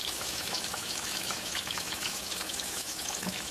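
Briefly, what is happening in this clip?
Battered tilapia fillet pieces deep-frying in hot oil over high heat, a dense, steady sizzling crackle.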